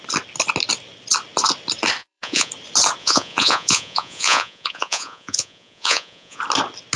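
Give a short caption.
A deck of tarot cards handled and shuffled by hand.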